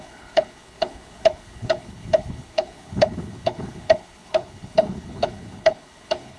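Steady clock-like ticking, about two ticks a second, each tick crisp with a short ringing note. It stops just before the end.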